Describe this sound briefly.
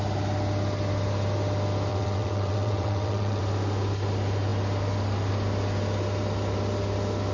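The engine of a Hwaseong DW-3060 shredder running steadily at constant speed, with a low, even drone.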